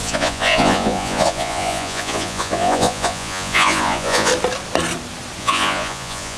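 Metal spatula stirring and scraping in a wok, with sharp irregular clicks of metal on the pan over the steady sizzle of a thick sauce frying.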